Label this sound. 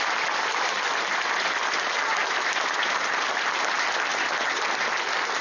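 crowd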